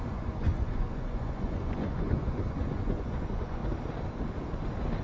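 Steady wind noise on the microphone over the low drone of a motorcycle and its tyres on the road while riding at speed.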